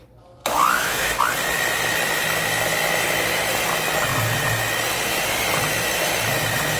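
Electric stand mixer switched on about half a second in, its motor whining up to speed twice and then running steadily as the beaters churn thick, chilled chocolate pudding.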